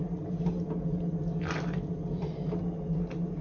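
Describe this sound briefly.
Pink silicone spatula stirring thick curry gravy in a nonstick pan: wet squelching stirs.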